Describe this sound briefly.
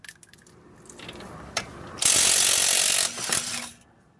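Cordless impact wrench hammering the lug nuts off a car wheel, one nut at a time.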